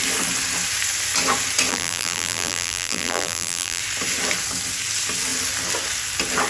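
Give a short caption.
Chicken and onions frying with a steady sizzle in a steel kadai, turned with a long metal spatula that scrapes and clinks against the pan.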